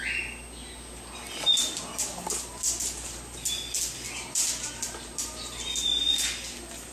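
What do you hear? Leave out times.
Wire-mesh live-catch cage trap clicking and rattling in irregular clusters as a trapped gray squirrel clings to and moves against the mesh.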